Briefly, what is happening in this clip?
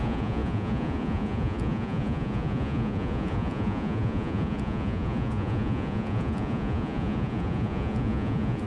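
Cabin noise inside a moving N700A Shinkansen train: a steady, even running noise of wheels on rail and air, heaviest in the low end, with no change in speed.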